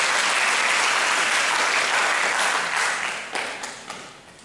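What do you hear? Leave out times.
Audience applauding.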